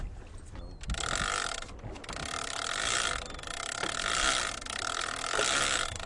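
Penn International big-game reel's clicker ratchet buzzing steadily as line is pulled off the spool, starting about a second in and running about five seconds with a brief break: a fish taking line.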